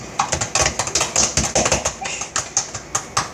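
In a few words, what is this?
slime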